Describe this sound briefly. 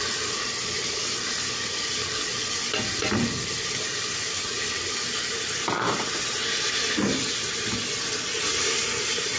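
Diced onion and green pepper sizzling steadily in hot oil in an aluminium pressure-cooker pot while being stirred with a spoon. A few short knocks of spoon and bowl against the pot break in.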